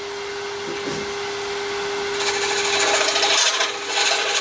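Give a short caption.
Wood lathe spinning a cast resin globe while a hand-held tool hollows it, giving a rough scraping, cutting noise that comes in stretches and pauses.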